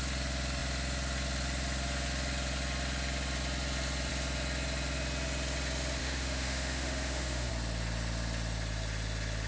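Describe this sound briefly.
Volvo Penta inboard marine diesel engine running close up in its open engine box. It runs steadily.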